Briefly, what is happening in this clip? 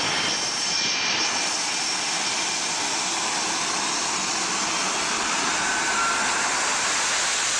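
The twin J52 turbojets of an EA-6B Prowler running at takeoff power, a loud, steady jet roar and hiss.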